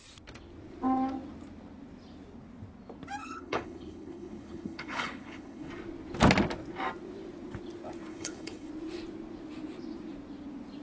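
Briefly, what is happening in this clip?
A low steady hum with a few short knocks and a brief creak.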